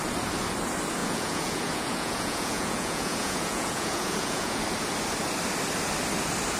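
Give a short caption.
Floodwater of a river that has burst its banks, rushing over a washed-out road.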